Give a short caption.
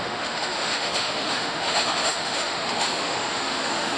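Steady street traffic noise at a tram stop, slowly getting louder.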